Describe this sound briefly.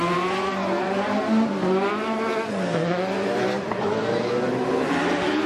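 Several autocross buggies' engines revving hard as the cars run through a dirt corner one after another. Their pitches overlap and keep rising and falling as the drivers accelerate and lift.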